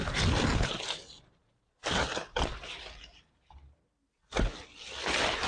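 Soursop tree branches cracking and leaves rustling during pruning. The sound comes in three rough stretches with two brief silences between them.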